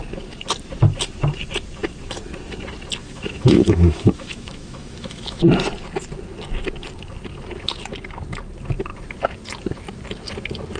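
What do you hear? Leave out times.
Close-miked mouth sounds of a person eating a rice meal by hand: wet chewing and small crunching clicks that go on throughout.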